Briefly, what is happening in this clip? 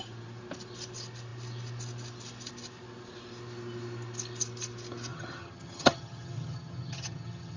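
Small metal valve parts clicking and tapping against a glass dish and the bench as they are handled and dipped for degreasing, a few sharper clicks among them, over a steady low hum.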